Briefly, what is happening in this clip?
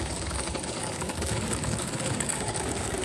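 Märklin model freight train running along the track: the electric locomotive's small motor whirs and the wheels rattle over the rails.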